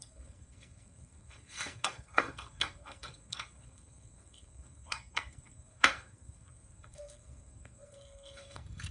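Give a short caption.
Scattered sharp metal clinks, taps and scrapes from a screwdriver and rusted steel bicycle bottom-bracket parts (cup, spindle) being worked and handled by hand.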